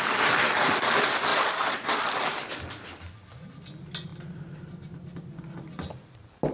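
Clear plastic protective sleeve on an aluminium extrusion crinkling as it is handled, for about the first three seconds. After that it goes quiet apart from a few light clicks.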